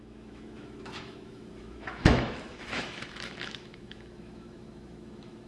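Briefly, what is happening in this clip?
Kitchen handling sounds of a snack being fixed.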